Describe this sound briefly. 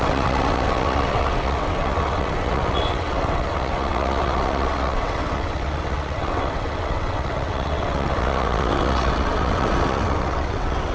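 Steady road noise from riding a motorcycle through town traffic: engine and wind noise.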